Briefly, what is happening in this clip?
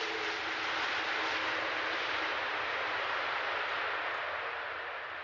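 Large jet airliner's engines passing by.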